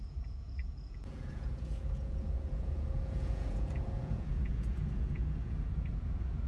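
Small car's engine and road noise heard from inside the cabin while driving slowly, a steady low rumble. A faint tick repeats about every three-quarters of a second.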